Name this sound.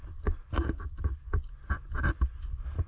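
footsteps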